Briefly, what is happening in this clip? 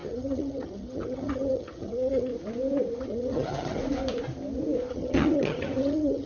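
A flock of Alföldi-Körösi tumbler pigeons cooing, many birds at once, their coos overlapping without a break.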